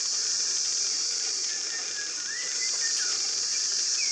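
Steady, high-pitched insect chorus, with a bird singing short whistled phrases that slide up and down, about two seconds in and again near the end.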